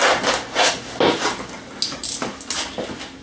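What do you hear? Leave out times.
Hand ratchet clicking as bolts are run down, with scattered clinks and knocks of tools and metal parts.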